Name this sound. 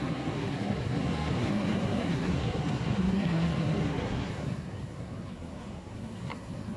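bus engine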